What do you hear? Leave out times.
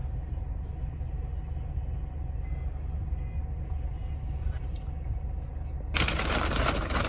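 Car idling, heard from inside the cabin as a steady low rumble.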